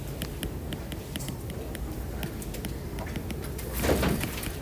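Light clicks and taps of a stylus on an iPad screen while words are handwritten, over steady low room noise. About four seconds in there is a louder dull thump lasting under half a second, then a sharp click near the end.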